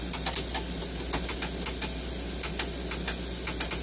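Computer keyboard keys being pressed to navigate Windows: irregular clicky keystrokes, often two or three in quick succession, over a steady low computer hum.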